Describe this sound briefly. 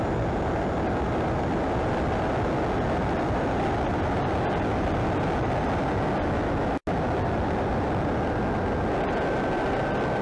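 Onboard sound of an AR Pro 1000 flying wing in flight: loud, steady wind rush over the airframe and microphone.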